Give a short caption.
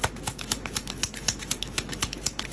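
A tarot deck being shuffled by hand.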